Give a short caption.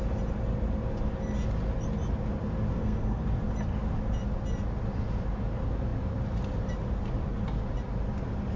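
Truck's diesel engine running steadily while driving, heard from inside the cab with road noise: an even, low hum that does not change.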